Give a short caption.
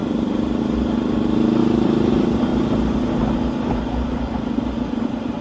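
Honda CB500X's parallel-twin engine heard from the rider's seat while riding, with wind rumble on the microphone.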